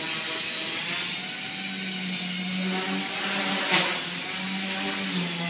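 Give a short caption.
Axe 100 SS brushless micro RC helicopter in flight: a steady buzzing rotor drone with a high motor whine, both wavering up and down in pitch as the throttle and tail motor work.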